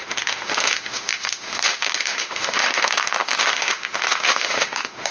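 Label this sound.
plastic packaging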